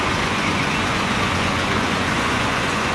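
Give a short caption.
Diesel engines of heavy trucks, among them a Scania V8 tractor unit, running as the trucks queue and crawl past.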